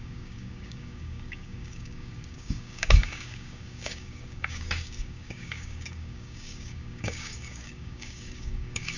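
A hand mixing a moist, soaked-poha mixture on a steel plate: soft squishing and scattered light clicks of fingers against the metal plate, with one louder knock a little over two and a half seconds in.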